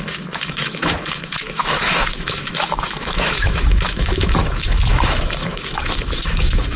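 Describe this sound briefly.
Baby goat kids bleating at bottle feeding: several short bleats.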